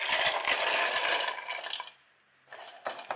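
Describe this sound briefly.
Rain falling and dripping off the edge of a corrugated roof.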